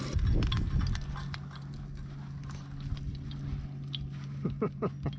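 Metal tongs clicking and knocking against a frying pan and plastic cutting board as cooked food is lifted out. The heavier knocks come about half a second in, with sharp clicks scattered after, over a steady low hum.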